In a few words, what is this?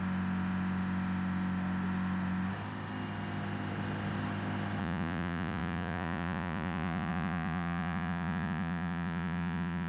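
crane engine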